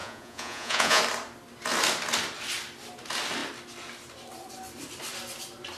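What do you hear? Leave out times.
Marker drawing on a paper poster.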